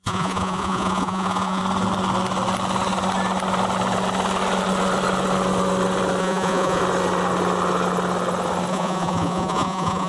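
Light single-seat helicopter flying low, its engine and rotor running steadily with a constant low drone. The sound cuts in suddenly just after the start.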